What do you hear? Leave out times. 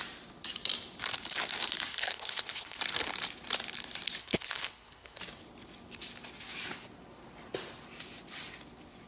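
Trading cards rustling and sliding against each other as blue nitrile-gloved hands shuffle through them, in scattered bursts.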